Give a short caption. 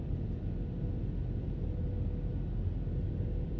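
Airliner cabin noise on the landing approach: a steady, even rumble of the jet engines and rushing air heard from inside the cabin, with a faint steady hum-like tone riding on it.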